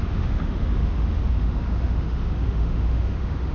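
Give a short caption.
Steady road traffic on a busy city street: cars, vans and trucks passing, with engine rumble and tyre noise.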